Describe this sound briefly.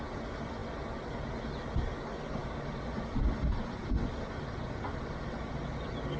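Steady low mechanical hum with faint steady tones, broken now and then by brief low rumbles.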